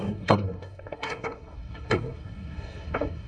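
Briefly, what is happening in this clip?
Steel anchor chain clinking and knocking as it is handled while the line tying it to the anchor shank is pulled tight and trimmed. There are several sharp clanks.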